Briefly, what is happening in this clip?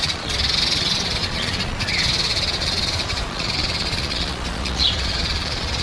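A high, rapid trill from a calling animal, running in long stretches with brief gaps.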